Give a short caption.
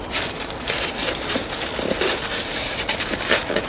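Close-up handling of model-train packaging: irregular rustling and crinkling with many small clicks and light knocks.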